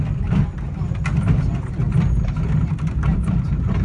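Horse-drawn stagecoach rolling over a gravel street: a steady low rumble from its iron-rimmed wooden wheels, with scattered clatters and knocks from the coach.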